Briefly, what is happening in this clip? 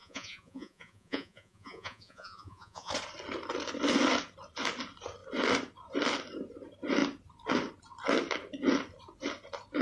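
Purple-flavoured crushed ice being bitten and chewed.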